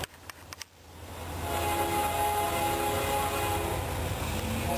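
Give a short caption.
Air horn of an approaching CSX diesel freight locomotive sounding a chord in long blasts with short breaks, the warning for a grade crossing, over a steady low rumble of the train.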